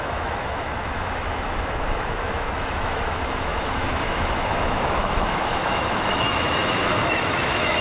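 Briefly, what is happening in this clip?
X'trapolis 100 electric multiple-unit train passing along the track, its wheels running on the rails with a steady high-pitched whine.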